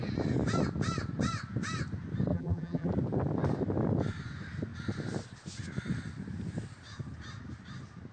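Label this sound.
crow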